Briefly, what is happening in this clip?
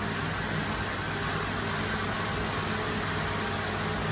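Steady mechanical drone of bakery machinery, a constant low hum with a noisy wash over it that doesn't change.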